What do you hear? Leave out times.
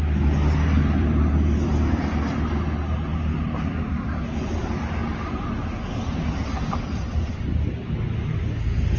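Road traffic.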